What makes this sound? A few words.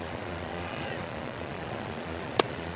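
catcher's mitt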